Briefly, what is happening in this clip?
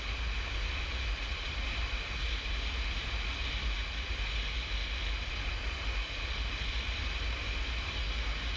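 Dual-sport motorcycle cruising at a steady speed, its engine running evenly under heavy wind rumble on the action camera's microphone.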